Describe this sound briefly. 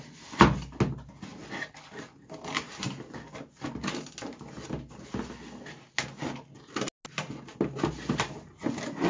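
Scissors cutting open a cardboard box, with scattered knocks, scrapes and rustles of the cardboard being handled.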